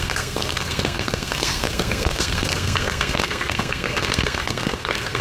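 Rain pattering, heard as many sharp, irregular drop clicks over a steady hiss.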